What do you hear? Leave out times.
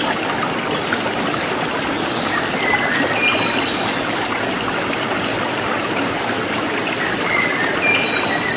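Steady rushing noise like running water.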